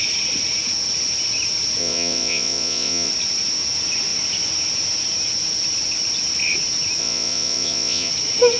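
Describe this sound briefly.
Steady high-pitched drone of insects, with scattered short bird chirps.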